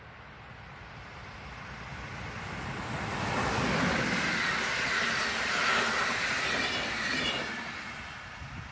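PESA SU160 diesel locomotive hauling an InterCity passenger train past at speed. Engine and wheel-on-rail noise build as it approaches and peak as the locomotive goes by about three and a half seconds in. The coaches run past loudly, then the sound fades near the end.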